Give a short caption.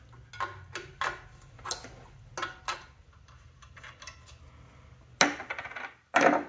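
Metal clinks and clicks from an adjustable wrench and small steel bolts as the intake and exhaust manifold bolts of a Toyota 4A-C engine are loosened and removed.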